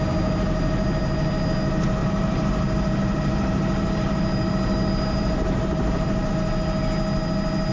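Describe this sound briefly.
Helicopter engine and rotor, heard from inside the cabin: a steady low rumble with a constant high whine, as the helicopter lifts off and climbs.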